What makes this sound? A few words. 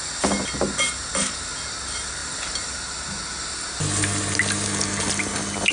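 frying oil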